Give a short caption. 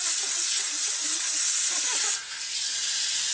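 Compressed air hissing from a blow gun held into the oil passages of a Ford 460 crankshaft, blowing them out.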